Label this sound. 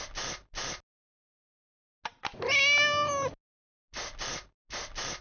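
cat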